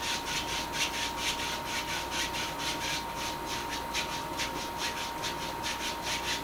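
A clean paint brush swept back and forth across a stretched canvas, blending wet paint, at about three scratchy strokes a second. A faint steady tone hums underneath.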